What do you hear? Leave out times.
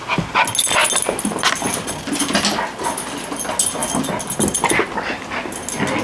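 A six-month-old puppy at play with a toy.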